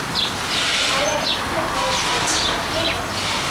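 Small birds chirping faintly: short, high calls scattered irregularly, several a second at times, over a low outdoor background hum.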